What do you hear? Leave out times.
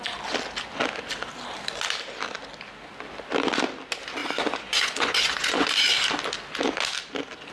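Close-miked chewing of button-shaped gummy candies.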